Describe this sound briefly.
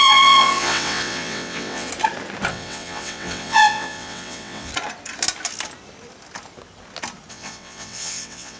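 Trial bike hopping and landing: sharp knocks of the tyres on concrete and ground.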